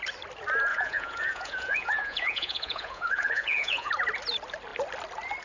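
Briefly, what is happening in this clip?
Small songbirds singing in rapid chirps, fast trills and short whistles, over a steady trickle of running water.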